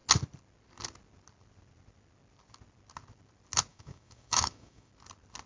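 Plastic Megaminx puzzle being turned through an algorithm: faint, irregularly spaced clicks and clacks as its faces snap into place, four of them louder than the rest.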